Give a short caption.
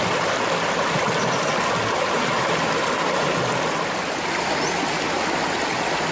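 Shallow river running fast over stones in a riffle: a steady, even rush of water.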